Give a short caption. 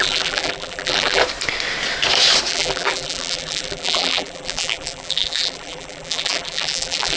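Crinkling and rustling in uneven bursts, with scattered sharp clicks and taps.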